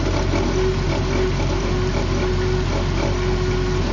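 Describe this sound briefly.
2007 Dodge Grand Caravan's V6 idling steadily with an intermittent misfire, caused by a spark plug wire arcing through its damaged boot.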